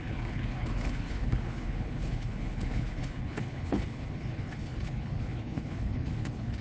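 Steady low outdoor rumble, with a few faint clicks and one sharp tap about three and a half seconds in while a leather stiletto ankle boot is being pulled on.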